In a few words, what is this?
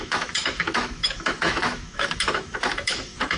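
ratchet wrench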